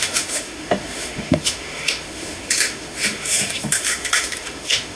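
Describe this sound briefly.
Close-up mouth sounds of eating seafood.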